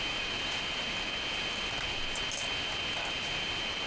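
Sharp scissors snipping through a leather strap end, a few small clicks about two seconds in, over a faint steady hiss.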